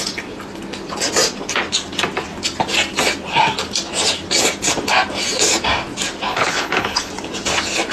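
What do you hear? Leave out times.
Close-up eating sounds of a person tearing a whole cooked chicken apart by hand and chewing it: irregular wet clicks and smacks, with meat and skin pulling apart.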